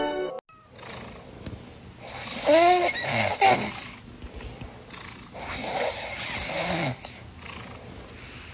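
A sleeping domestic cat snoring, two long rasping snores about three seconds apart.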